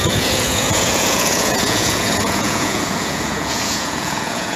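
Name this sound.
moped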